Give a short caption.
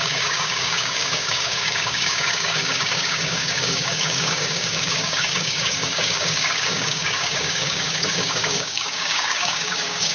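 Tap running hard into a plastic utility sink, the stream splashing onto a plastic pet food bowl as it is scrubbed under the water. A few light knocks come as the bowl is handled.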